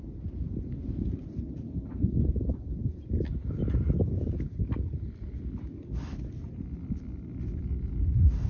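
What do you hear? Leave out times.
Large dogs growling in rough play: low rumbling growls that come and go.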